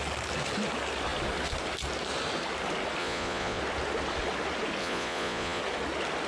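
Steady rush of a small creek's flowing water, with a single sharp click about one and a half seconds in.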